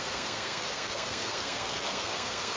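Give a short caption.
Heavy rain pouring steadily onto the swamp water, an even hiss.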